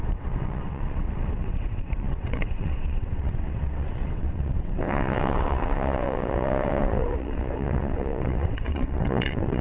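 Airflow of a tandem paraglider flight buffeting the action camera's microphone as a steady rushing noise, which grows louder and harsher about five seconds in. A few sharp clicks come near the end.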